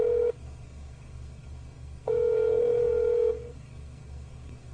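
Telephone ringing as a call goes through: a steady single-pitched tone repeating about a second on and under two seconds off, with one ring ending just after the start, a full ring in the middle, and the next ring beginning at the very end.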